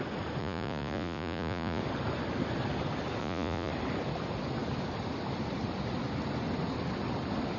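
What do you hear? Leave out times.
Waterfall rushing, a steady even noise of falling water.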